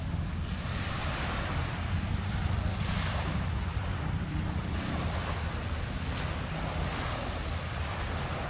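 Sea waves washing onto the beach in soft surges every few seconds, with wind buffeting the microphone as a steady low rumble.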